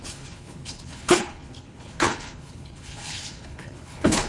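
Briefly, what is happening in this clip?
Cardboard cartons being handled and cut open: a knife slitting the tape and cardboard of a carton.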